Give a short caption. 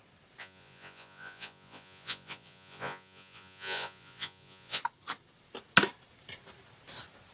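Close-miked mukbang eating sounds: chewing and lip smacks, with scattered small clicks of chopsticks against the dishes.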